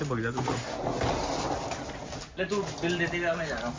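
A man's voice making short wordless vocal sounds, with a sharp click about a second in and a hiss after it.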